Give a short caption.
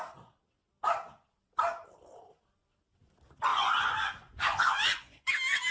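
A small dog barking.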